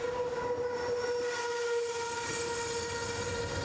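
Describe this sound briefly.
Bilevel passenger train passing close on the near track, its running noise overlaid by long, steady, high-pitched wheel squeal.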